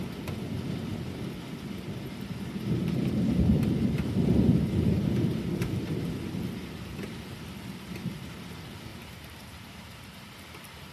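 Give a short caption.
Thunder rumbling over steady rain during a thunderstorm.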